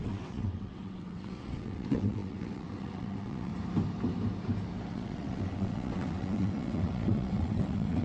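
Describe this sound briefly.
Mercedes Econic bin lorry running steadily while its rear Terberg bin lift raises and tips blue recycling wheelie bins, with repeated knocks and clatters as the bins are lifted, shaken and the recycling drops into the hopper.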